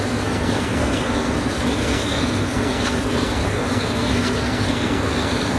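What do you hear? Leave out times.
Golden Laser FlyCut vision laser cutting machine running as its head traces cuts in printed fabric: a steady machine hum with a constant low tone.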